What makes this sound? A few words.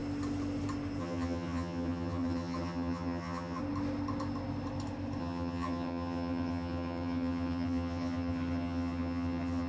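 hum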